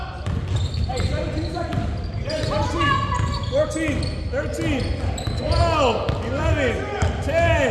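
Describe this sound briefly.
Basketball game on a hardwood gym floor, echoing in a large hall: a ball bouncing, sneakers squeaking on the floor in short rising-and-falling squeals, and players calling out.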